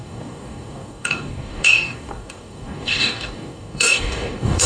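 Glass mixing bowl clinking and scraping as a grated-carrot and mayonnaise filling is scooped out of it onto a sandwich. There are about five short ringing clinks, the loudest about four seconds in.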